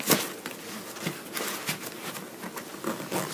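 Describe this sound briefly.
Fabric weekender bag being handled as a paperback book is slid into its pocket: short rasps and rustles.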